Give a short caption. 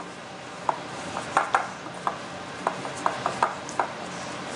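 Hands rolling chicken pieces in flour in a glass mixing bowl: scattered light clinks against the glass at an uneven pace.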